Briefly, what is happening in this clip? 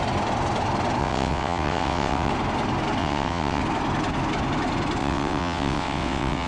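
British Rail mainline diesel locomotive engines running with a loud, steady, heavy drone as a Class 26 locomotive moves slowly along the platform.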